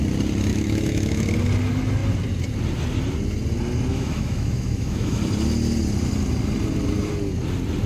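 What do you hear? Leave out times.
Motorcycle engines running under a steady low rumble, revving up several times as the bikes pull away, with rising and falling pitch, heard from a rider's helmet-mounted camera.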